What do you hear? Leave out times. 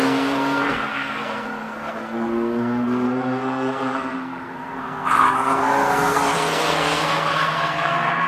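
Several track-day cars driven hard through a circuit corner one after another, their engines and exhausts rising and falling in pitch as they brake and accelerate.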